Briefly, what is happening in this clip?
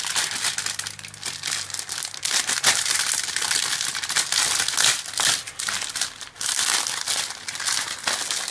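Thin clear plastic bags crinkling and crackling as model-kit parts runners are handled in them, with irregular sharp crackles throughout.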